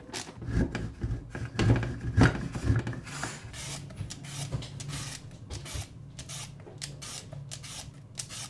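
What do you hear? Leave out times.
Block of hard cheese rubbed on a round stainless-steel grater.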